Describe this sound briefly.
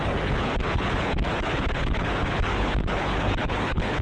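Loud, steady hiss of static from the analog FPV video receiver's audio channel.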